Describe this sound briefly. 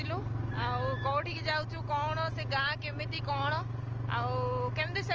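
A motorcycle running steadily at road speed, a loud low drone with wind on the microphone, under a woman talking throughout.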